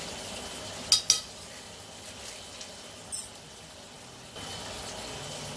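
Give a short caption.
Metal spoon clinking against a stainless steel bowl and stirring a thick sauce, over a steady hiss, with a few sharp clinks in the first part.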